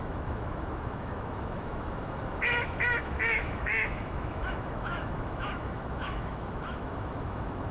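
Waterfowl calling at a lake: four louder calls about half a second apart, then about six fainter ones at the same pace fading away, over a steady low ambient rumble.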